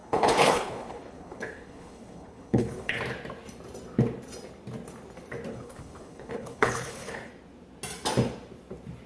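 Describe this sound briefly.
A knife blade scraping chopped carrots and celery across a wooden cutting board into a bowl: a string of irregular scrapes and sharp taps of the blade on the board.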